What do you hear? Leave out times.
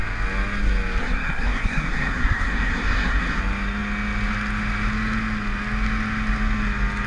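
Arctic Cat M8000 snowmobile's 800 two-stroke twin engine, heard from the rider's helmet, revving up and down as it ploughs through deep snow.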